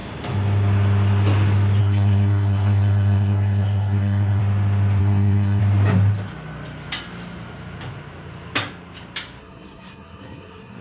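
Tyre changer's electric motor running steadily, a low hum, as it turns the wheel on the turntable for about six seconds before stopping. After it stops come a few sharp metal knocks and clicks as the mount head and tools are handled.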